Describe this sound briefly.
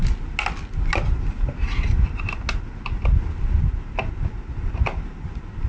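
Hard plastic clicking and tapping as a plastic Hello Kitty bucket and its red plastic lid piece are handled and moved, with a dozen or so sharp clicks at irregular intervals.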